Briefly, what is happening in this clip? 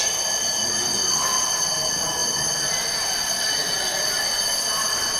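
Emergency alarm sounding one continuous high-pitched tone, the signal to drop, cover and hold during an earthquake drill. Crowd noise sits beneath it.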